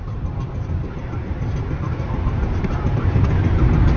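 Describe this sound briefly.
A car driving at highway speed.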